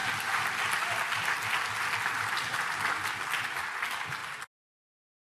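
An audience applauding steadily, cut off abruptly near the end.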